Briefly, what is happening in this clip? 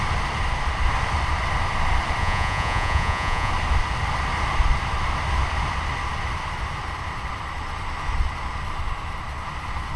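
Wind buffeting the microphone of a camera on a mountain bike descending fast on asphalt, in an uneven low rumble. Under it runs a steady hum from the bike rolling along the road.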